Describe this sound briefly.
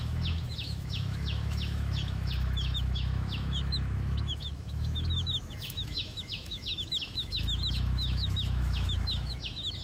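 Baby chicks peeping.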